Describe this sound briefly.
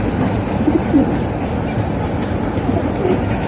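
Feral pigeons (rock doves) cooing: several birds' low coos repeat and overlap.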